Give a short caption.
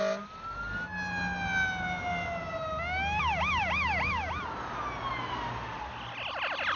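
Fire trucks running with sirens, in a quick run of short cuts.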